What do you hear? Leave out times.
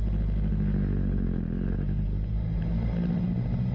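Dirt-track stock car's engine heard from inside the cockpit, running loud and steady, its pitch rising and falling as the throttle is worked.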